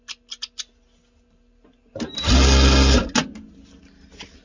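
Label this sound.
sewing machine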